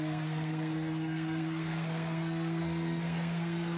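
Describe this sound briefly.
BMW M4's twin-turbo straight-six at full throttle on a chassis dynamometer during a power run, its revs climbing slowly and steadily under load.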